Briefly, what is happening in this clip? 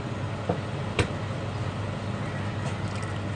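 Steady low background hum.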